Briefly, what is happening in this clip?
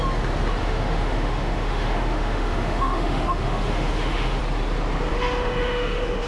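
Street traffic.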